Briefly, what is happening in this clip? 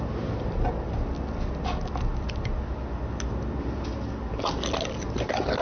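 A Labrador dog chewing and biting pieces of fish fed to it from a fork, in four bursts of wet, crunchy chewing.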